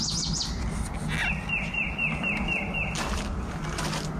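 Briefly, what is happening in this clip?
Songbirds singing.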